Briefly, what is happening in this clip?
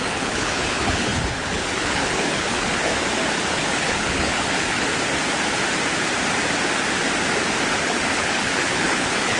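Steady rushing of a small waterfall and the creek below it, water tumbling over rocks. A few faint low thumps sound through it.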